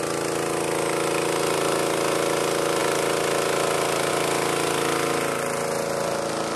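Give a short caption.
Small petrol engine running at full throttle, driving a high-pressure diving compressor as it fills a scuba cylinder.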